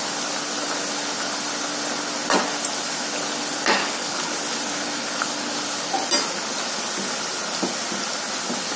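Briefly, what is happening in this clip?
Namak pare, pieces of maida dough, deep-frying in hot oil in a steel pan: a steady sizzle. A perforated metal skimmer stirring them clinks against the pan several times.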